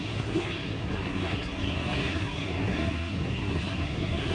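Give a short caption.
Union Pacific intermodal freight train passing close by, its steel wheels rolling over the rails in a loud, steady rumble. Faint high-pitched wheel squeals come and go over it.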